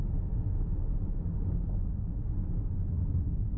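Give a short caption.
Car driving along a road, heard from inside the cabin: a steady low rumble of engine and tyre noise with a faint hum.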